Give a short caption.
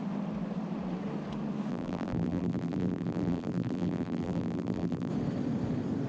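Bass boat's outboard engine running at speed, with wind on the microphone and water rushing past the hull.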